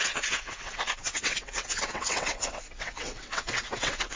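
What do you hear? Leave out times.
Plastic packets of instant luosifen toppings crinkling and rustling as they are torn open and emptied into a paper noodle bowl, with chopsticks scraping and stirring the noodles. Dense crackling with many sharp clicks, going on and off.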